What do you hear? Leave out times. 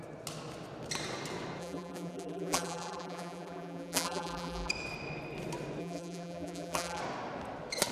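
Badminton rackets striking a shuttlecock in a rally.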